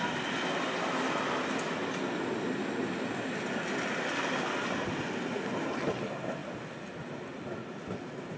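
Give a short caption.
Passenger coaches of a departing train rolling past at low speed, wheels clattering over rail joints and points.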